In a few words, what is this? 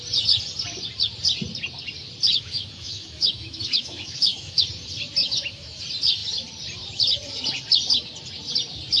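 birds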